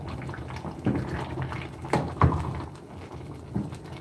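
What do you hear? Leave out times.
Wooden spoon stirring a thick potato stew in a stainless steel pot, with several soft knocks of the spoon against the pot.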